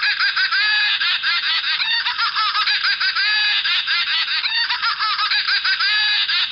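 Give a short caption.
Novelty laughing toy playing a recording of continuous, high-pitched cackling laughter, thin and tinny with almost no low end.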